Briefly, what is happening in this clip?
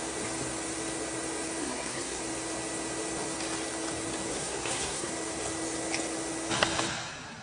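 An electric appliance motor, of the vacuum-cleaner kind, runs steadily with a rushing air noise and a steady hum.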